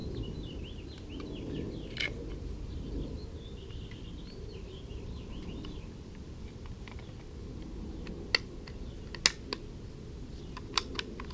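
Sharp clicks of hard plastic and metal parts knocking together as a Bernzomatic TS3000 torch's plastic handle is handled and fitted back together. The clicks are scattered at first, then come quickly, about several a second, near the end.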